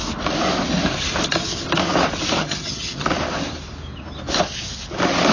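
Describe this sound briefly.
Scraping and rubbing with many small clicks and a few louder dull thumps, as a sewer inspection camera's push cable is fed down the pipe.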